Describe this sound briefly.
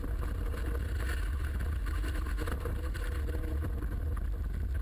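Autocross racing car's engine (over-1600 cc class) running hard through a dirt-track heat, heard from inside the cabin as a loud, continuous heavy rumble.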